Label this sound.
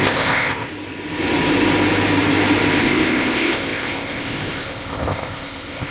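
cut-off saw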